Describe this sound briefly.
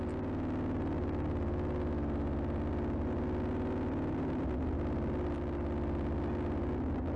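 Aprilia Tuono V4 motorcycle's V4 engine running at low, steady revs.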